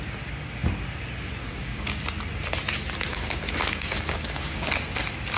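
Paper crinkling and rustling as a folded note is handled and opened, a run of irregular small crackles and ticks starting about two seconds in.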